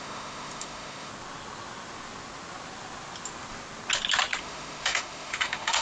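Computer keyboard being typed on: a few quick key clicks in short runs, starting about two-thirds of the way in, over faint hiss.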